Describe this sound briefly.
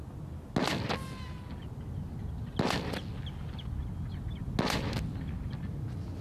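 Cothran .457 big-bore air pistol shots heard from beside the target, each a sharp crack with a short ring after.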